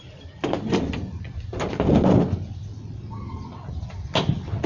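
Footsteps crunching on gravel: a handful of slow, irregular steps with gaps between them, the loudest a little past two seconds in.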